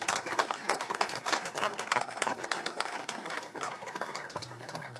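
Applause from a small crowd: many hands clapping quickly and unevenly, thinning out near the end.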